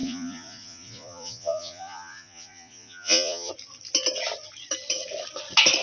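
Metal spatula scraping and knocking against a steel wok while stirring chopped onion and green capsicum. The strokes are sparse at first and come thick and fast from about halfway in.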